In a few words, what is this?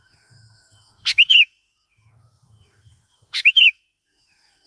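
bulbul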